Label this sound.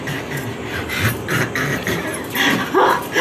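baby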